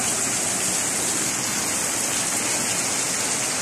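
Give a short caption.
Heavy rain falling steadily on a street, a constant even hiss.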